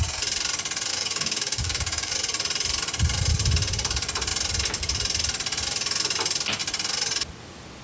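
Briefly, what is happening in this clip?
Hand-cranked winch of a manual material lift, its ratchet clicking rapidly as the steel cable winds onto the drum.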